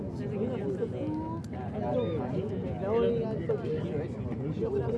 København, Denmark - Tourists bum around
Near a big lake, a group of Spanish tourists is drinking and screws around the water.
17 April 2019